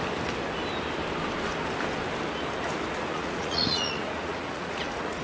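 Steady rain-like hiss with a few short bird chirps, the brightest about four seconds in.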